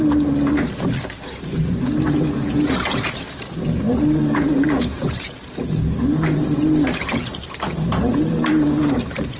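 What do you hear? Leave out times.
2012 LG top-load washer's motor agitating an overloaded wash load: the wash plate drives one way.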